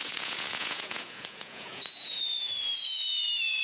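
Nico Vulcano F1 firework fountain burning with a hissing, crackling spray of sparks amid other small fireworks. About halfway through, whistling fireworks start up: two overlapping whistles that slowly drop in pitch.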